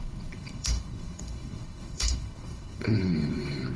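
Two sharp computer-keyboard key presses about a second and a half apart, with a few faint ticks between them. A voice starts near the end.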